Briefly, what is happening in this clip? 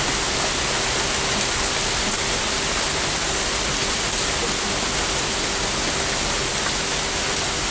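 Steady rain falling.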